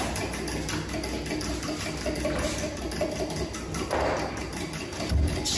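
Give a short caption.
Spoon stirring and scraping in a bowl of batter.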